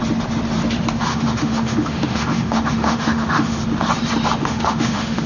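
Fingertip rubbing over a frosted shrink-plastic bead, smearing colored-pencil pigment to blend the shading: faint, quick, repeated soft rubbing strokes. A faint steady hum runs underneath.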